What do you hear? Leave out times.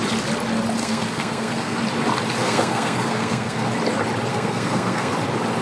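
Sea-Doo Fish Pro personal watercraft engine running at low speed with a steady hum, over water rushing and splashing around the hull.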